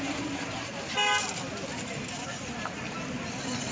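A vehicle horn honks once, briefly, about a second in, over the steady noise of street traffic and people's voices.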